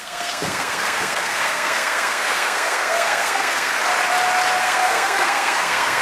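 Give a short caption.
Audience applause with cheering and a few whistles, starting just after an a cappella barbershop chorus cuts off its final chord.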